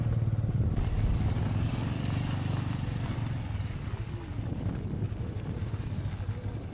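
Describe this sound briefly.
A motorcycle engine runs steadily as the bike rides slowly over a gravel track, with noise from the tyres and the road.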